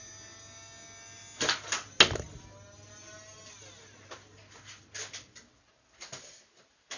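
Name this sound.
electric motor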